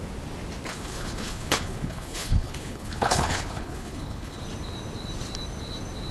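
A few sharp knocks and a low thump in the middle, as the camera is carried out through a doorway. Near the end comes a faint, high, steady whistling tone that lasts about two seconds.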